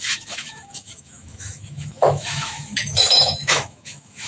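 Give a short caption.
Metal clinks and knocks at a hydraulic workshop press holding a motorcycle front fork and triple clamp. A few scattered clicks come first.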